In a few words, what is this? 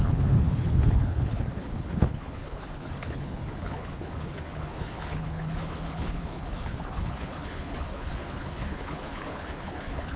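wind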